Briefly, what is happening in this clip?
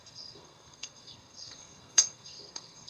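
Steel spoon scooping gram flour from a plate into a bowl of soaked soya chunks, clinking sharply against the plate and bowl edge several times.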